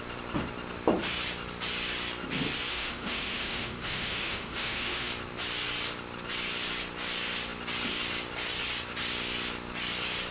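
Aerosol can of spray lacquer hissing in a rapid series of short passes, about a dozen half-second sprays with brief gaps, as a coat of lacquer goes on. A couple of light knocks come just before the spraying starts.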